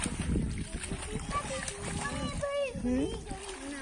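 Pond water splashing and sloshing around people wading and swimming, with voices calling over it.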